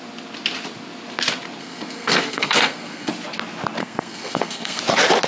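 Cat clawing and pawing at the edge of a refrigerator door, making a run of scratches, clicks and knocks as the door is pulled open.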